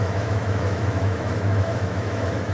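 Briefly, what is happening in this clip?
Motor and drive of a spinning chair-swing ride running steadily: a loud, even low hum with a mechanical rumble and faint steady tones.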